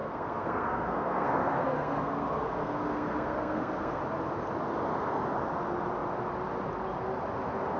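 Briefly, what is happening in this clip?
Continuous traffic noise from a busy multi-lane road: a steady wash of tyres and engines.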